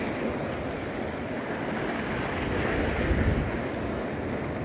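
Small sea waves washing over a rocky reef shore, with wind on the microphone and a brief low gust a little past three seconds in.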